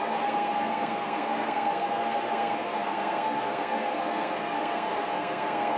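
A steady hiss with a constant high-pitched hum, the unchanging noise of a fan or electrical equipment running. No sound of the train itself.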